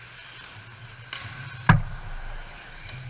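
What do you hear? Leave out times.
Ice hockey play up close: skate blades scraping the ice and sticks clacking.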